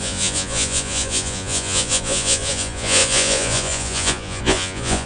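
Clear plastic film on a rolled diamond-painting canvas crinkling and rustling as it is unrolled and smoothed flat by hand: a quick, uneven crackle with a few sharper crackles near the end.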